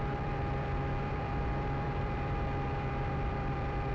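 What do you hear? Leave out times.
Electric motor and propeller of a Parkzone Icon RC seaplane, picked up by a camera mounted on the plane: a loud, steady whine held at constant throttle in flight, over a steady hiss of rushing air.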